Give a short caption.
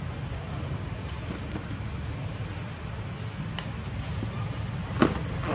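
Outdoor background noise.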